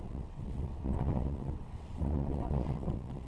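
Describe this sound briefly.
Wind buffeting a GoPro's microphone: a low rumble that rises and falls in gusts.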